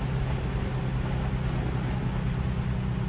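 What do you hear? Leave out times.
Air-cooled flat-four engine of a 1956 Porsche 356A outlaw coupe running under way, heard from inside the cabin over road noise. Its note steps down and back up in pitch several times as the car drives on.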